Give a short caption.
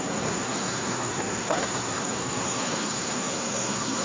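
Insects chirring steadily in a grassy field, a faint, even high-pitched note.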